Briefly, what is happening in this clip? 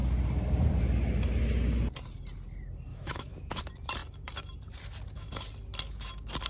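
Small hand hoe chopping into dry garden soil around bean plants.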